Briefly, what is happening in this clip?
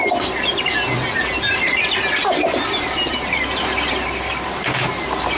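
Sharp-tailed grouse calling on a display ground.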